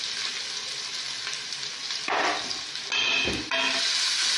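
Chopped onions sizzling in hot oil in a large aluminium pan. About halfway through come three loud scrapes of a flat spatula against the metal as stirring begins.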